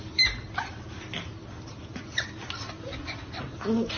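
A corgi puppy pawing and climbing at the bars of a wire playpen: faint clicks and knocks of paws on the metal, the sharpest about half a second in. Near the end comes a brief low whimper.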